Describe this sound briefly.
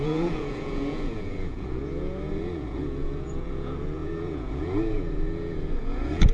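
Sportbike engine being worked on the throttle during stunt riding, its pitch rising and falling in repeated swells.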